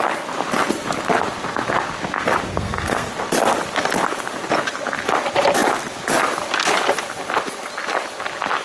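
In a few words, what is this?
footsteps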